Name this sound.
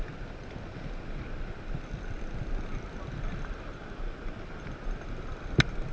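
river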